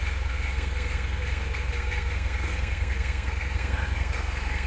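Mitsubishi Kuda's four-cylinder diesel engine idling steadily, a fast, even low chug heard from the driver's seat.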